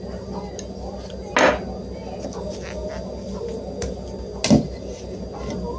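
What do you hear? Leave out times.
Kitchen handling sounds: about ten separate clinks and plastic knocks from a bowl and a blender jar being set down and screwed tight on its base.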